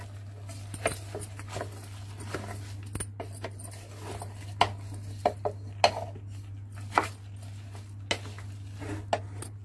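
Spoon stirring rice and vegetables in a pressure cooker pot, with irregular clinks, knocks and scrapes against the metal as the rice is fried in oil.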